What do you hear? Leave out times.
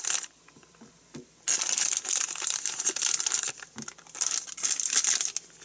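Plastic food packaging crinkling and tearing in repeated irregular bursts, with scattered clicks and knocks as it is handled and opened.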